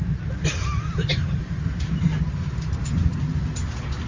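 Steady low rumble of a passenger train running, heard from inside the passenger car.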